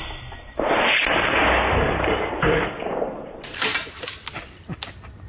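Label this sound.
air rifle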